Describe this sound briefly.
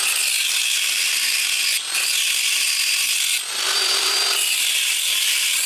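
Small electric angle grinder cutting into the cast-iron edge of a 3.4 pushrod V6 engine block.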